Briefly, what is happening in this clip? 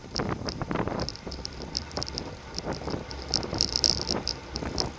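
Road bicycles racing at speed: wind rushing over the onboard camera's microphone, with tyre and road noise and a constant run of rattles and clicks from the bike.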